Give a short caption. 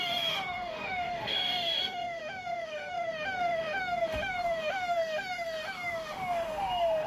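Police vehicle sirens.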